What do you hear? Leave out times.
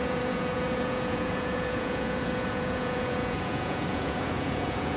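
Horizontal auto-tie hydraulic baler running: a steady machine hum with a few held whining tones.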